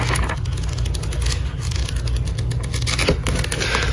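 Paperback book's pages being flipped through by hand: a run of soft paper flicks and ticks, with one sharper flick about three seconds in.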